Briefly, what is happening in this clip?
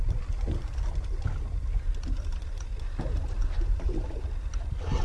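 Open-sea noise on a small boat: a heavy, steady low rumble of wind and water against the hull, with scattered small knocks and rattles from the boat and fishing gear.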